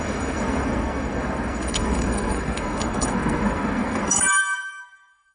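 Metal leash clips and rings clinking as the dogs move, over steady background noise, ending in one bright ringing metallic clink about four seconds in. The sound then cuts off to silence.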